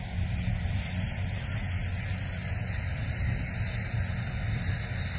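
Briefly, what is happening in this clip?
Distant drone of a SAAB B17A's single radial piston engine and propeller as the aircraft flies a circuit overhead.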